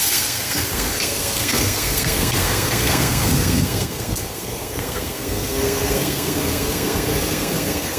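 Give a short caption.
TECO Line streetcar running along its track, heard from inside the car: a steady rumble of steel wheels on the rails.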